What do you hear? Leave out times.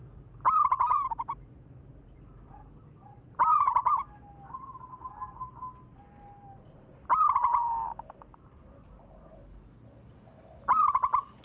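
Zebra dove cooing.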